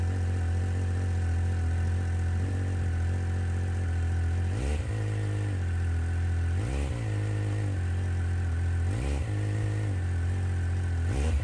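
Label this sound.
motorcycle engine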